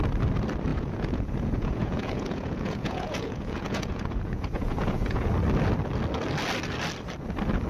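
Wind buffeting the microphone on a Yamaha R15 motorcycle being ridden along a road, a steady heavy rumble that swells and eases slightly, with the bike's running noise buried underneath.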